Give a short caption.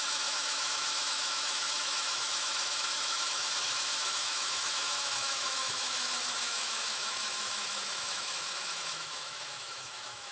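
Electric motor and gears of a model Southern Railway Q1 locomotive running on a rolling road, its wheels cleaned and tender pickups renewed.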